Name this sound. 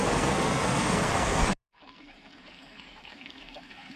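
water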